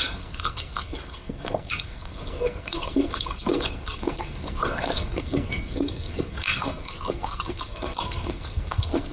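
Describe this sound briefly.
Close-miked chewing and irregular wet mouth smacks and clicks of a person eating red eba (cassava garri) with egusi soup by hand.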